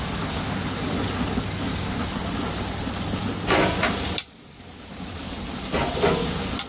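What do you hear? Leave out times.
Slices of peameal (Canadian back) bacon sizzling on a hot gas grill's grate as they are laid on one by one with metal tongs, with a few sharp clicks of the tongs against the grate.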